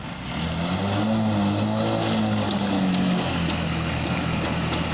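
Engine of a home-built amphibious flood-rescue motorbike revving up about half a second in and running hard as the machine drives across open water, its pitch dipping slightly about three and a half seconds in.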